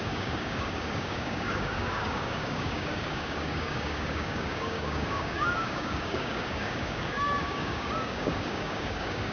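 Steady rain falling on wet pavement, puddles and grass: an even, unbroken hiss.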